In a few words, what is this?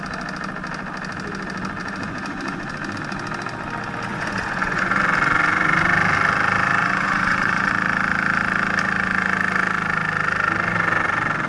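steam engine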